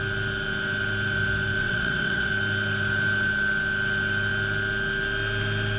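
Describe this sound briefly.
MD500 helicopter's Allison 250 turboshaft engine and main rotor heard from inside the cockpit in flight: a steady high turbine whine over the drone of the rotor.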